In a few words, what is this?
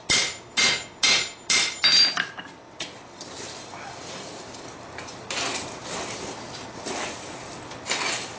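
hammer and anvil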